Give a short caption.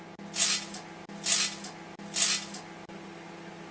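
Microwave oven running with a steady electrical hum.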